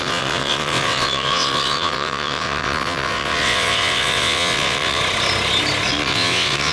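Tata Sumo SUV's diesel engine idling steadily, with a knocking clatter.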